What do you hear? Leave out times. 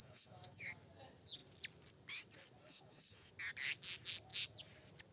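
Male blue-crowned hanging parrot calling.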